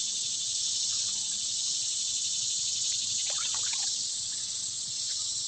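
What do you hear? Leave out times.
Steady, high-pitched chorus of summer insects droning without a break.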